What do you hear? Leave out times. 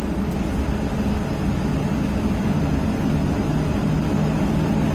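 Cabin noise of a Boeing 737-900ER taxiing, heard inside the cabin: its CFM56-7B jet engines run at low taxi thrust under a steady low rumble.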